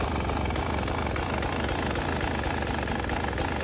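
Beta 300RR's two-stroke single-cylinder engine idling steadily, a low running note with regular sharp ticks over it.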